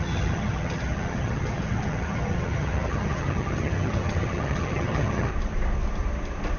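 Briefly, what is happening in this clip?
Tram running along its tracks, heard from inside the passenger cabin.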